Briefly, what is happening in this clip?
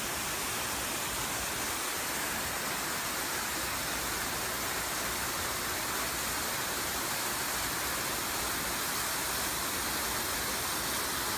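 Waterfall pouring through a narrow rock gorge.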